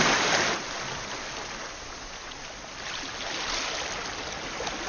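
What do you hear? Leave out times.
Shallow seawater washing and sloshing among rocks.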